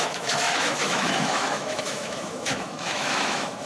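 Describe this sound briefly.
Small plastic snow shovels scraping and pushing snow in a few short strokes, mixed with a child's voice.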